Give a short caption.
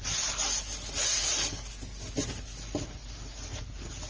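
Hands kneading semolina bread dough on a tiled worktop: irregular rubbing and pressing, with a few short knocks as the dough is pushed down on the tiles.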